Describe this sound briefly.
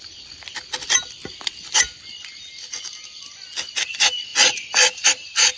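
Rubber-tapping knife shaving a thin strip of bark along the tapping cut of a rubber tree, giving soft scrapes and clicks.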